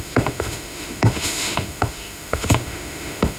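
Stylus tip tapping and clicking on an iPad's glass screen while handwriting: a string of about eight to ten sharp, irregular taps, the loudest near the start.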